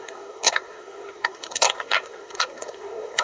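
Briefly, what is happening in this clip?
Irregular small clicks and taps of a cable plug and its parts being handled and worked in a metal helping-hands clamp, over a faint steady hum.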